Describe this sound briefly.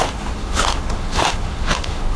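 Close-miked crunching and crackling of a person biting and chewing crispy fried tilapia.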